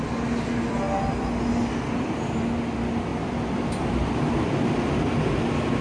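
N700-series Shinkansen train pulling out of the station and gathering speed, a steady rumble with a low hum that grows slightly louder as the cars pass.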